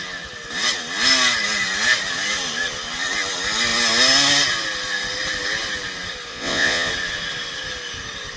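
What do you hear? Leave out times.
1984 Yamaha IT200's two-stroke single-cylinder engine being ridden hard on a dirt trail, revving up and down with each throttle change. Frequent knocks and clatter come from the bike over rough ground.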